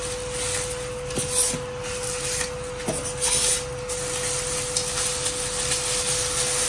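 Cardboard box and packing inserts being handled and rubbed as a dry iron is unpacked, with a couple of light knocks, about a fifth of half a second in and just over two and a half seconds in. A steady hum runs underneath.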